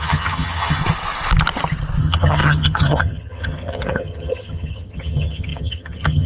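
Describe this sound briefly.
Pool water splashing and gurgling around a phone sealed in a waterproof pouch, heard muffled, with uneven knocks and sloshes throughout.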